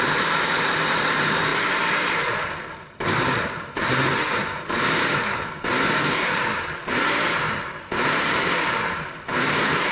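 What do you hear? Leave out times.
Glass-jar countertop blender puréeing cooked red peppers and vegetables with chicken stock.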